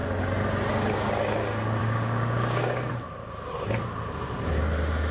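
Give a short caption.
Scania 164L 580's V8 diesel engine on an open exhaust, heard from inside the cab while driving, pulling under load.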